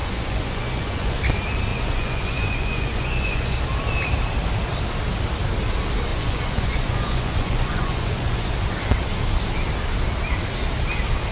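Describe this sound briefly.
Loud steady hiss with no rises or falls, over faint high chirps of small birds now and then.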